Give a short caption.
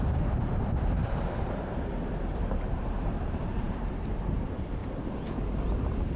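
Steady city street noise: road traffic with a low rumble and hiss.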